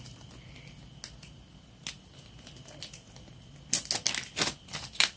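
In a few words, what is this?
plastic bag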